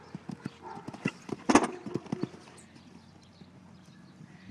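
Hoofbeats of a cantering horse on a sand arena, a run of dull irregular thuds. About two seconds in there is one short, loud burst of noise.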